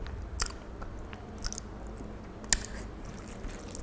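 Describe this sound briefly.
Close-miked eating: chewing and biting of rice and curry eaten by hand, with many small wet mouth clicks and smacks and an occasional crunch.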